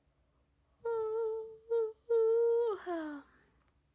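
A young woman humming with her mouth closed: a note held at one steady pitch, broken into three pieces starting about a second in, ending in a breathy slide downward.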